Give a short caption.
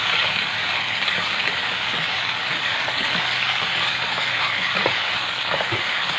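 Chopped garlic sizzling in butter in an enamel pot, a steady frying hiss; later, whole raw shrimp sizzle in the pot as they are stirred, with scattered light clicks of the utensil.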